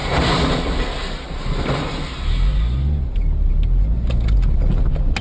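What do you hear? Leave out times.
Car driving on a rough road, heard from inside the cabin.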